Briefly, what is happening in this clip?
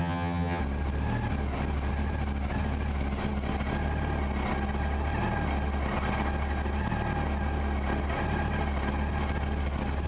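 1999 Yamaha R6's 600 cc inline-four running steadily at idle through an aftermarket BOS exhaust silencer. It comes in suddenly and holds an even pitch with no revving.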